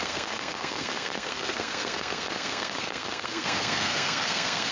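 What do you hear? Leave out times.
Heavy rain falling steadily.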